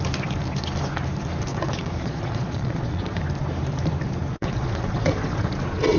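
A pot of squash, pork and string-bean stew simmering in a pan, faint bubbling with scattered small pops while it is stirred with a spatula. A brief louder sound near the end.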